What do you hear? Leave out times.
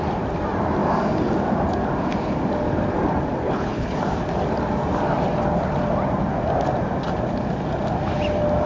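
Embraer 175 regional jet on final approach and landing: a steady jet engine rumble mixed with wind on the microphone.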